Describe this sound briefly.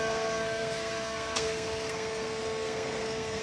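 ITL CSNC 100 high-speed circular sawing machine running without cutting.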